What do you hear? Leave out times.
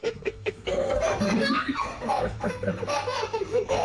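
Repeated bursts of laughter.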